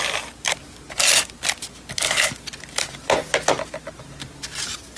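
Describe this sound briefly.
Sheets of cardstock being handled on a tabletop: short rustles and scrapes as the paper is picked up, slid and laid down.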